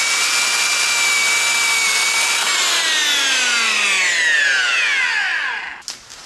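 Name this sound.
chainsaw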